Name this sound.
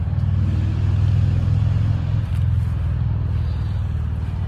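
vehicle engine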